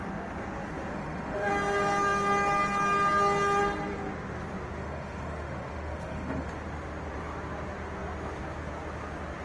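A train horn sounds one long blast of about two and a half seconds, starting about one and a half seconds in, over steady background noise from the crowded station.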